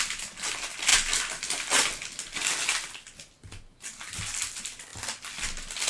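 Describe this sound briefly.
Cellophane wrappers of Panini Prizm basketball cello packs crinkling and rustling as the packs are handled and torn open, in a string of irregular crinkles with one sharper, louder crackle late on.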